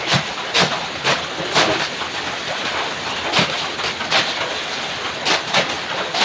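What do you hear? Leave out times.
Kitchen knife chopping a bunch of green leaves and banana-stem pieces on a wooden block.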